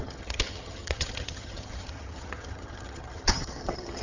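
Hands crushing and squeezing plain white gym chalk mixed with baby powder: soft crumbling with scattered sharp crunches, the loudest about three and a half seconds in. From about three seconds a low rumble joins and the sound gets much louder.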